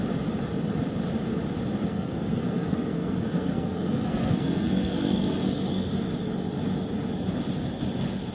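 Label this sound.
wind noise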